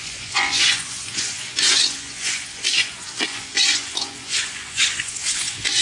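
A perforated steel ladle scraping and tossing noodles and mutton around a large iron kadai while the food sizzles in hot oil, in repeated strokes about once a second. The ladle knocks sharply against the pan a few times.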